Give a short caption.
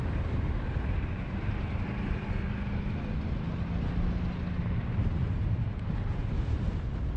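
Propeller aerobatic monoplane (MXS-RH) flying past and climbing, a steady engine-and-propeller drone over a rumble.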